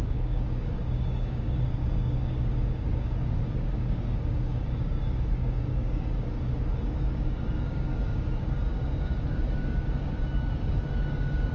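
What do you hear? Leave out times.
Boeing 747-400 cabin noise on approach: a steady rumble of engines and airflow with a faint high whine that wavers slightly in pitch.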